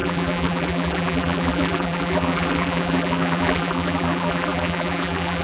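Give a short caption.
Ocean surf washing onto a sandy beach: a steady, even rush of small breaking waves.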